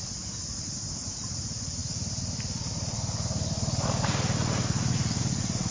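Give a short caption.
Water buffalo grazing on wet grass, with short crisp clicks of grass being torn and chewed, over a steady high insect drone.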